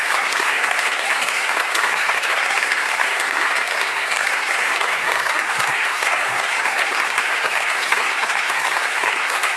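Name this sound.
applause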